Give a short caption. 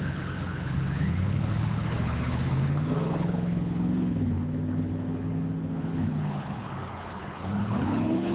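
Supercharged 6.2-litre V8 of a PaxPower Jackal Chevy Silverado revving as the truck accelerates away and drives past.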